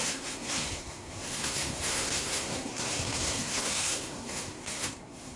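Thin plastic bag crinkling and rustling in irregular crackles as a kitten claws at it and hangs from it.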